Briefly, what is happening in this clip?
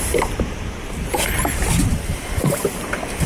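Small fishing boat's engine running with a low steady rumble, with scattered sharp clicks and knocks and a few short high squeaks.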